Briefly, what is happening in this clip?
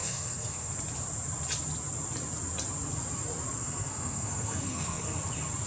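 Insects singing in a steady, unbroken high-pitched drone.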